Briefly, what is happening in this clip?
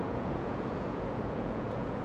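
Steady outdoor background hum like distant road traffic, an even rush with no distinct events.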